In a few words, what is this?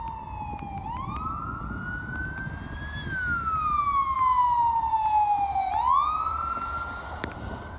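siren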